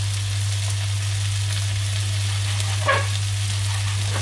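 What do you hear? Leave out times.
Mushrooms, cherry tomatoes and onion sizzling steadily in a frying pan, over a constant low hum.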